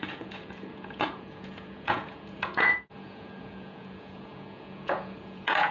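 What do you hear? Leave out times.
Chicken pieces being mixed by hand with garlic-ginger paste and spices in a metal bowl, with scattered short knocks and clinks against the bowl.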